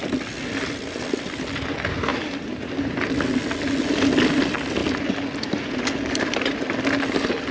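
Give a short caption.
Ibis Ripley mountain bike rolling fast down a dirt singletrack.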